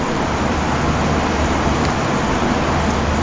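Steady background noise: an even rumble and hiss with a low hum underneath, unchanging throughout.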